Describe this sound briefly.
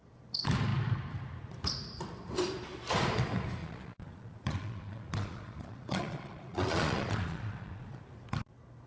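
Basketball dribbled on a hardwood gym floor, bouncing repeatedly with echo from the hall.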